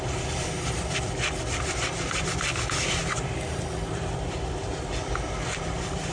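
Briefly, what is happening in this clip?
Eating sounds: scattered light clicks and short scrapes of cutlery against a takeout container, with chewing, over a steady low hum inside the car cabin.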